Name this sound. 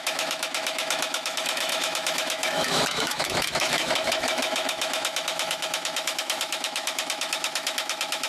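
power hammer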